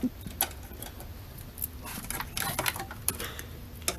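Scattered light clicks and taps of wiring harness clips and connectors being handled and unclipped in a car's engine bay, coming in small clusters.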